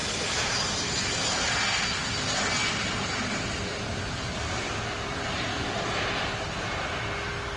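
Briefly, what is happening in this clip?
Boeing 767-300ER's twin Pratt & Whitney PW4060 turbofans running steadily at low thrust as the jet taxis, with a steady low hum and a faint high whine over the engine noise.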